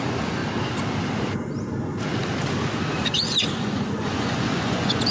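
Steady outdoor background hum with two short, high-pitched chirping calls, one about three seconds in and another near the end.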